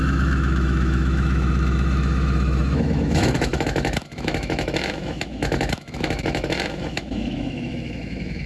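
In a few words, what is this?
car exhaust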